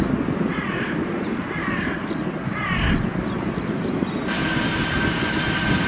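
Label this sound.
crow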